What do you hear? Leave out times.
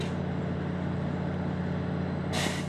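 Diesel multiple unit idling at the platform with a steady low drone, with short air hisses from its air brakes or pneumatics.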